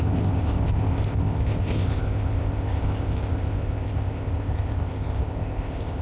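Pontoon boat's outboard motor idling: a steady low rumble.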